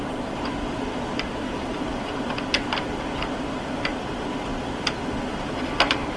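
Light, scattered metallic clicks and ticks from a hex nut being worked by hand onto a freshly chased external thread, test-fitting it to see whether the thread is deep enough yet. A faint steady hum runs underneath.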